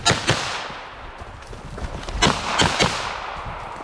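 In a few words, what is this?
pistol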